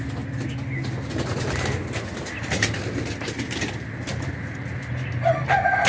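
Domestic pigeons cooing in their loft, steady and low, with scattered clicks and knocks throughout.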